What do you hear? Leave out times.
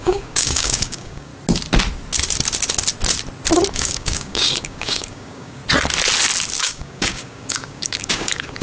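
Sticky tape being pulled, torn and peeled in a run of short crackling tears.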